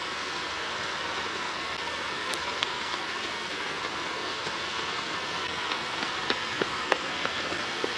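Steady rushing noise of a GMC Suburban running and rolling forward at low speed, with a few light clicks about two-thirds of the way through.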